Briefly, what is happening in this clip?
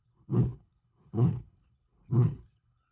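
Lion roaring: the closing series of deep grunts, five of them, each a little further apart than the last.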